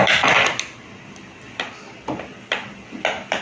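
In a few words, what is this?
knife cutting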